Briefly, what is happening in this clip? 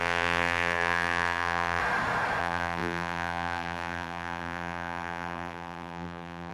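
Intercity passenger train hauled by an EP09 electric locomotive passing through at speed: the rushing wheel-on-rail noise of its coaches, fading steadily as the train draws away.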